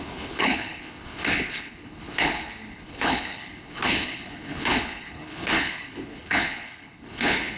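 Hammer striking a block of wood held against an oil bath hub cap, driving the tight press-fit cap into a trailer's hub and rotor assembly. About ten evenly spaced blows, a little under one a second.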